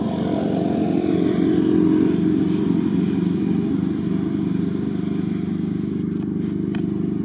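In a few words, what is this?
engine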